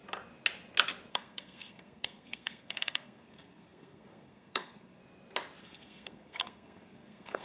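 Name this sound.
hand tools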